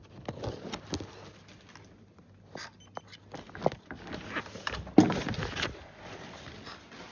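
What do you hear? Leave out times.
Disposable plastic shoe covers crinkling and rustling underfoot with each step, really noisy.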